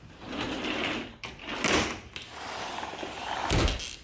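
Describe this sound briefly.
Indoor knocks and rustles.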